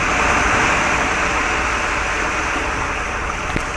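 Shallow stream water running over rocks, a steady rushing, with a single sharp click near the end.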